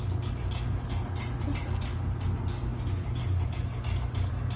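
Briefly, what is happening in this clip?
Frequent soft ticks and rustles from 3.5-week-old Shih Tzu puppies squirming and mouthing at a hand on a plush blanket, over a steady low hum.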